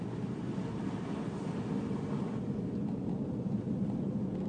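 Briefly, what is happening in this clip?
Range Rover P38 driving on a wet, slushy road, heard from inside the cabin.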